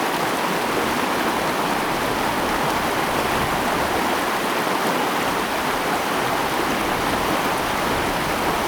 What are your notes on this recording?
In the river bed, traffic sound, Stream sound, Zoom H2n MS+XY